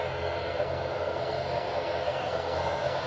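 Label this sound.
turboprop aircraft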